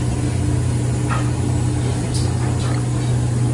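Restaurant room tone: a steady low hum, with a few faint clicks about one, two and two and a half seconds in.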